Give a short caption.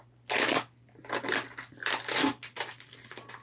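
Eating sounds: konjac water jelly sucked from a squeezed plastic spout pouch and chewed, with the pouch crinkling.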